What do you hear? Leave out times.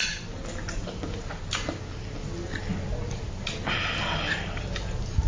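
A metal fork clinking and scraping against a ceramic plate as rice is scooped up: a few sharp clicks.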